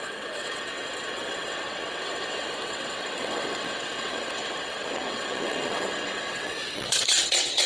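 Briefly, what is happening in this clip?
Zipline trolley's pulley wheels running along the steel cable: a whirring hum with a faint steady whine that grows louder as the rider picks up speed.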